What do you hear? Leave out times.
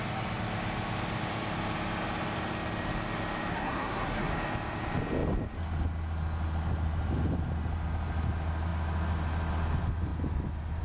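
A tractor's diesel engine running the PTO-driven John Deere 7721 pull-type combine while it threshes. It is a steady mechanical drone that grows louder as the rig comes closer.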